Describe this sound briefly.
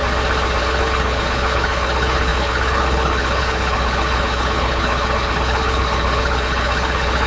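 Ford 7.3-litre Power Stroke V8 turbodiesel idling steadily while it warms up, well under a minute after a cold start in sub-freezing air.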